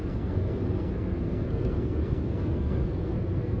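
Steady low rumble of road and engine noise inside the cab of a cargo vehicle cruising at motorway speed.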